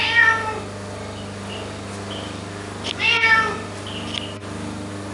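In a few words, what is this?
cat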